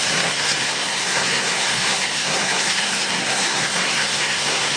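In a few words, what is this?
bathtub water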